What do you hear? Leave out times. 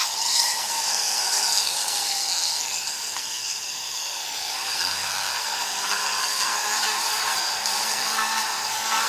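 Electric rotary tool with a small abrasive point grinding the port edges inside a two-stroke motorcycle cylinder bore, chamfering them after boring.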